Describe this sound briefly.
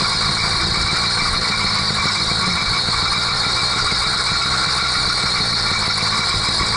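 80cc two-stroke engine-kit motor of a motorized bicycle running steadily while the bike is ridden along.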